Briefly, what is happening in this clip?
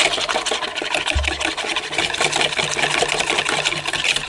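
Wire whisk beating egg with sugar and salt in a mixing bowl: fast, steady clicking and scraping of the wires against the bowl.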